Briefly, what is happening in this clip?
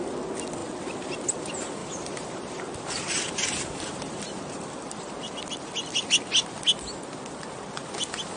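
Small songbirds giving scattered short chirps and chip notes over a steady low hiss.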